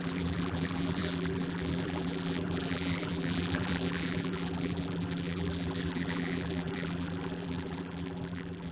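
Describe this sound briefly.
Freight train passing, hauled by a Siemens Vectron electric locomotive.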